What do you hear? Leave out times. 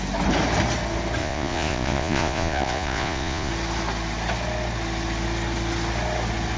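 Mini excavator's diesel engine running steadily, with a whine that wavers in pitch and a few sharp metal knocks now and then.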